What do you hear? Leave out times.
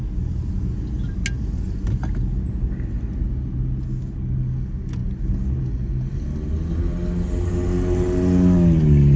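Steady low street-traffic rumble, with one vehicle passing close: its engine tone rises.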